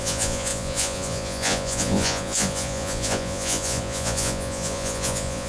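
Dell Inspiron 1720 keyboard keys clicking and the keyboard tray snapping as gloved hands press it down to seat it back into the laptop. The clicks are scattered and irregular, with two louder snaps about a second and a half and two and a half seconds in.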